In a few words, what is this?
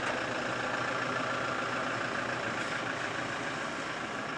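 car engine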